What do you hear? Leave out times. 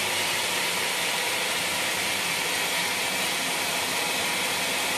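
Sawmill band saw cutting lengthwise through a wadang (bayur, Pterospermum javanicum) log: a loud, steady, mostly high-pitched sawing noise with a faint steady hum beneath it, unchanging throughout.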